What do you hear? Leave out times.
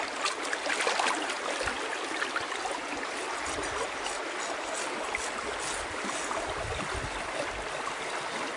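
Shallow stream water running steadily over rocks, with scattered short scraping strokes as a knife scrapes the scales of a large fish on the stones.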